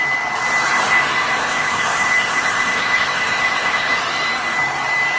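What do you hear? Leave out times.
Handheld hair dryer blowing steadily, with a thin high whine from its motor over the rush of air. The air noise swells and eases several times as the dryer moves about.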